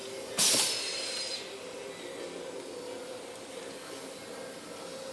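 Automatic screen-printing press running with a steady machine hum that carries a held tone, and a short, loud hiss of air from its pneumatics about half a second in.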